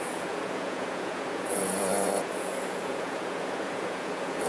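Mastiff–boxer mix puppy snoring in its sleep: one snore about two seconds in and another starting near the end, each lasting about half a second.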